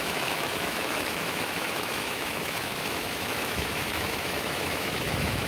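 Heavy rain pouring down in a steady, dense hiss, with rainwater running over flooded paving and ground.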